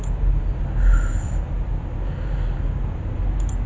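Two faint computer mouse clicks, one just after the start and one near the end, over a low steady hum of background noise, with a brief soft sound about a second in.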